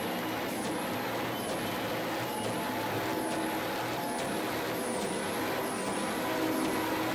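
Semi-truck diesel engine held at high revs during a burnout, its drive tyres spinning on the pavement in a steady loud din, with a high whistle that falls and climbs back about once a second.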